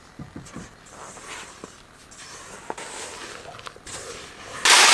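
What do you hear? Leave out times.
Kitchen handling noise: a few quiet clicks and knocks of bowl and utensils.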